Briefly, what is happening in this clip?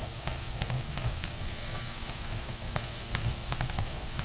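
A stylus clicking and tapping irregularly on a tablet screen during handwriting, over a steady low hum.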